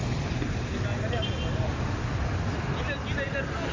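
City street noise: a steady low rumble of road traffic, with faint voices of people nearby about a second in and again near the end.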